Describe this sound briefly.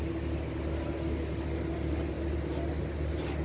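Steady mechanical hum with a low drone and a constant tone, like fans or air-handling machinery running in a large hall.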